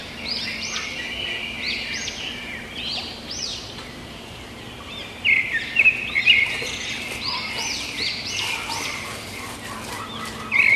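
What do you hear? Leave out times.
A bird singing.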